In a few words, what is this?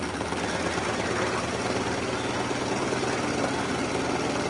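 aircraft engine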